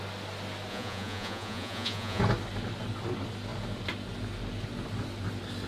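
Steady low electric hum of pond pumps running, with evenly spaced overtones over a constant rush of water in the pipework, and a soft knock about two seconds in.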